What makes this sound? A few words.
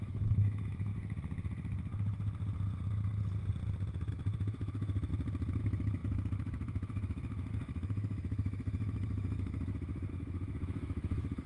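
quad bike engine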